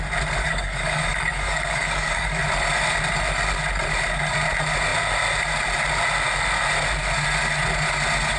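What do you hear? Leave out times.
Sand rail dune buggy's engine running steadily as it drives across the sand, mixed with heavy wind rush over the camera microphone.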